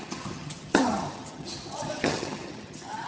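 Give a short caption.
Tennis balls struck by rackets and bouncing on an indoor hard court during a rally, a handful of sharp hits ringing in the large hall.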